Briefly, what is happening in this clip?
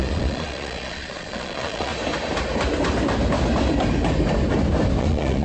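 Freight train cars rolling past, steel wheels rumbling on the rails with a rapid clickety-clack.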